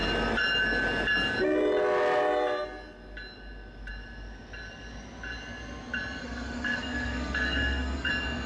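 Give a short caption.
An NJ Transit work train of empty gondolas and EMD Geep diesel locomotives rumbles and clatters through a grade crossing while the crossing bell rings steadily.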